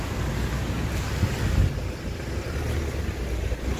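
Wind buffeting the camera's microphone, a gusty rumble over faint outdoor street background.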